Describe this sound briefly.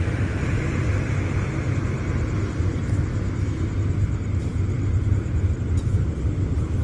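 Diesel passenger train approaching the station: a low, steady rumble that slowly grows louder.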